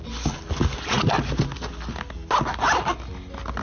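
Zipper on a zip-up paintbrush case being pulled along its track, a rapid run of ticks from the teeth. It goes in one long pull, then a shorter one about two and a half seconds in.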